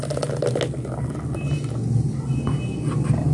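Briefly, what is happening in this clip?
Blended watermelon milkshake being poured in a stream into a fine wire-mesh strainer, a soft pouring and splashing over a steady low hum.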